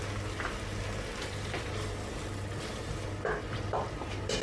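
Thick tomato sauce sizzling as it fries in a stainless steel pot, stirred with a wooden spoon. Near the end come a few quick, loud knocks.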